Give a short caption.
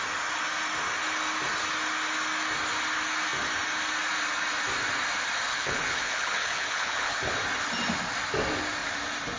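Eb 3/5 9 steam locomotive blowing steam from its cylinder drain cocks while standing.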